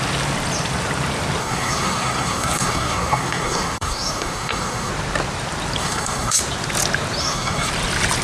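Wet noodles lifted by hand from a metal basin into a plastic basket, water dripping and trickling back into the basin, with scattered small clicks. A sharp click about two-thirds of the way through is the loudest sound, and short high bird chirps come now and then.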